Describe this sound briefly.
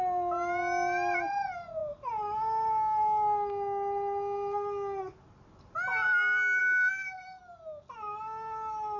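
Two domestic cats yowling at each other in a territorial standoff. Long drawn-out moaning calls follow one after another, one voice lower and one higher, sometimes overlapping, and several calls sag in pitch as they end.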